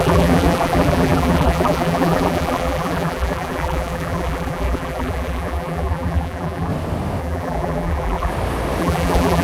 金崙海灘, Jinlun, Taimali Township - Sound of the waves
Sound of the waves, at the beach, The sound of a distant train
Zoom H2n MS+XY
Taitung County, Taiwan